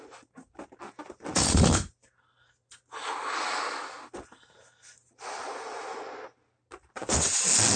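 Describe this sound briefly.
A latex heart balloon being blown up by mouth.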